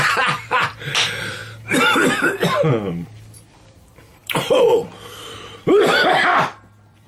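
A man coughing hard in fits: a run of coughs over the first three seconds, then two more bouts about four and a half and six seconds in. It is a smoker's coughing fit after inhaling cannabis smoke.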